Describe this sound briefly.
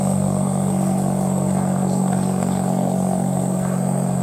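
Federal Signal STH-10 dual-tone siren sounding a steady chord of several tones during a weekly test, with no rise or fall in pitch.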